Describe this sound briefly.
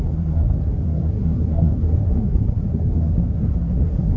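A steady, loud low engine drone with one constant hum pitch and a rumble beneath it.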